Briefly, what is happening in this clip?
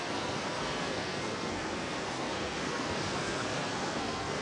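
Ocean surf breaking and washing up a sandy beach.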